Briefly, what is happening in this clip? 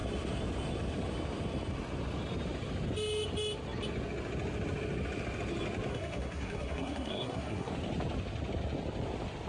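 Busy street traffic: car and motorcycle engines running in a steady rumble.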